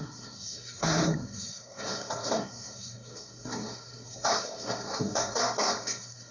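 An aluminium saucepan set down on a gas stove's metal grate with a clank, followed by several more sharp knocks and clatters, the loudest about half a second in and another near the end.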